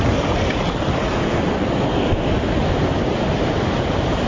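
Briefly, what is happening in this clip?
Sea surf breaking and washing over a shallow rocky shore, a steady loud rush, with wind buffeting the microphone.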